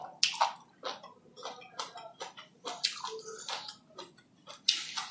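A person chewing a mouthful of spicy instant noodles close to the microphone: irregular wet clicks and lip smacks, a few to a second.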